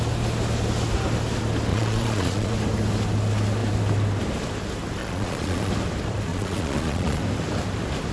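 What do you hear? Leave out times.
Evinrude outboard motor running steadily as a small boat motors along, with water rushing past the hull and wind buffeting the microphone.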